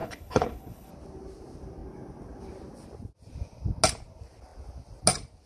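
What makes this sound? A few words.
drill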